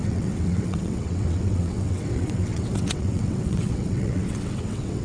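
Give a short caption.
Outdoor ambience with a steady high hum under a low rumble.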